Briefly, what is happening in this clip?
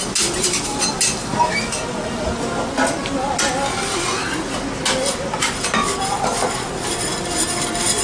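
Metal teppanyaki spatulas clicking, tapping and scraping on a steel griddle, many quick strikes, over the steady sizzle of thin slices of beef tongue frying.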